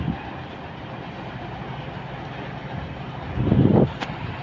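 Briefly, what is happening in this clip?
Heavy truck diesel engine running steadily while a truck-mounted crane lifts a shipping container.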